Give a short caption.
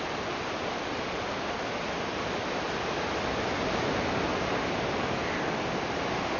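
Surf breaking and washing up on a sandy beach: a steady, even rush of noise with no separate wave crashes standing out.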